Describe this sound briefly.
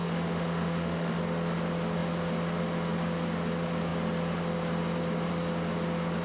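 Turbocharged Detroit Diesel 4-53T two-stroke diesel running at a steady speed.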